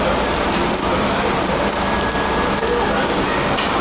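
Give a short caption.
Pork belly and cheese sizzling on a hot tabletop grill pan, a steady frying hiss, with a few light clicks of metal tongs.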